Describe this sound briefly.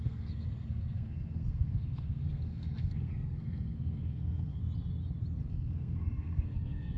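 Outdoor ambience: a steady low rumble with small birds chirping and trilling now and then.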